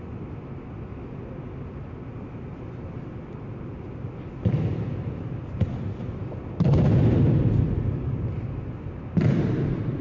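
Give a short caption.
Heavy thuds of a body slamming onto a wrestling mat as an aikido partner is thrown and takes breakfalls, about eight impacts that echo around a large gym.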